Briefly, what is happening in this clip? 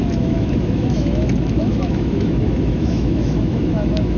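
Steady jet airliner cabin noise heard from a window seat on descent: a loud, even low rush of air and engines, with faint voices murmuring under it.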